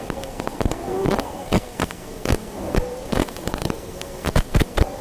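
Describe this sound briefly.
FPV quadcopter's electric motors whining, the pitch rising and falling as the throttle changes. Frequent sharp crackles and pops break in over the whine and are the loudest sounds.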